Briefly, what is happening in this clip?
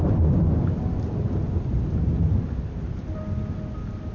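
Rolling thunder over steady rain.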